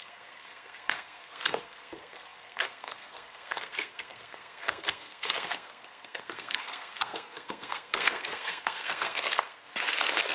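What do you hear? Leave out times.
A dog tearing and chewing cardboard and a paper envelope: irregular crinkling, ripping and crunching of paper, in busy stretches with short lulls.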